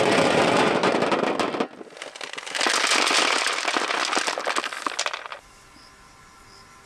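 Two bursts of dense crackling, each two to three seconds long with a short gap between, cutting off about five seconds in to a faint, steady insect-like chirring.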